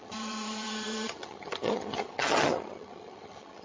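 Cell pack of a Lossigy 12V 100Ah LiFePO4 battery being pulled out of its plastic case: a steady squeak for about a second, then scraping and rustling as it slides free.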